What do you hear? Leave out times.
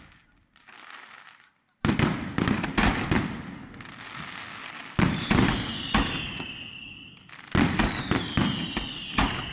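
Aerial fireworks display finale.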